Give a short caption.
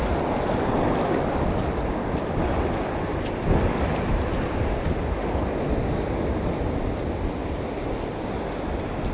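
Ocean waves crashing along the beach in strong wind, with wind buffeting the microphone: a steady rush of surf over a gusty low rumble.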